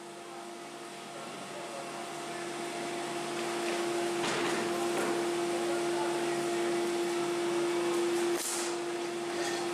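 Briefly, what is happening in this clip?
SIP panel groove-milling machine running with a steady hum.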